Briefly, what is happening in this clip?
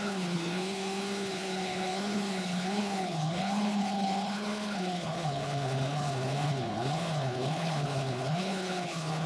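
Two-stroke petrol chainsaw cutting a felling cut into the base of a tree trunk at high revs, its pitch wavering as the chain bites into the wood.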